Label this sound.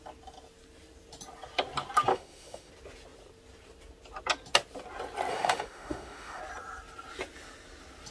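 needle threader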